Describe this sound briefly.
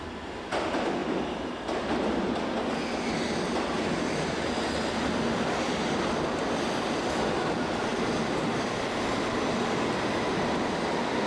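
London Underground S Stock train running into the platform.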